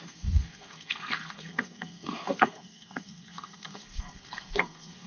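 Water splashing and sloshing in a shallow river as a fishing net is worked, in many short sharp splashes and knocks with a few low thuds. Insects chirr steadily and high behind it.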